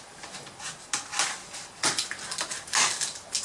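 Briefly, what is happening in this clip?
Irregular sharp clicks and taps of plastic and metal as a Dell Inspiron 1545 laptop is taken apart by hand, with a screwdriver and fingers working the case and its parts.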